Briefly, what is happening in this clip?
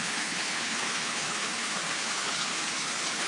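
Steady splashing hiss of a floating pond fountain's spray falling back onto the water.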